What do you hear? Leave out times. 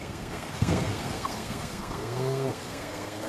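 Rain falling steadily.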